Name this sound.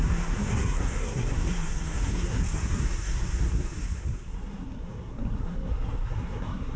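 wind and surf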